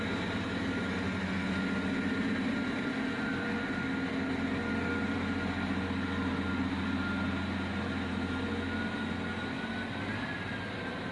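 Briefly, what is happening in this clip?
Komatsu HD785 haul truck's V12 diesel engine running steadily at close range.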